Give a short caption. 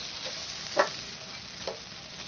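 Metal spatula scraping and knocking against a steel wok while sliced onions are stir-fried, over a faint sizzle.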